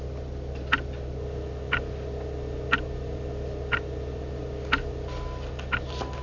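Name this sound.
clock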